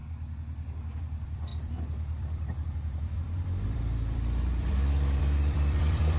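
Off-road 4x4's engine running at low revs with a pulsing note, then revving higher and louder about three and a half seconds in as the rig is driven up over a rock.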